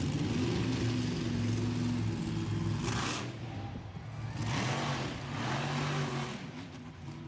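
Monster truck engine revving hard as the truck runs at and over a jump, with loud bursts of noise about two and a half and four and a half seconds in. The engine sound fades as the truck moves away near the end.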